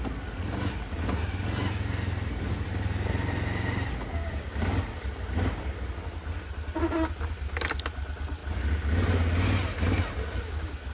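A Can-Am Outlander XT 1000R ATV's 1000 cc twin-cylinder engine pulling the machine under throttle in standard throttle-control mode, its sound rising and falling with the throttle and loudest about nine seconds in.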